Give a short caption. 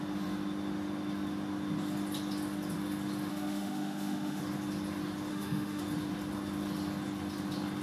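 Siemens front-loading washing machine running its wash cycle: the drum tumbles wet laundry with water sloshing over a steady hum.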